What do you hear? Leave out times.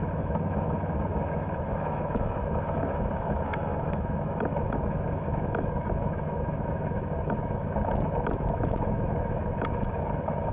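Golf cart driving steadily across grass, its motor droning evenly, with occasional short knocks and rattles.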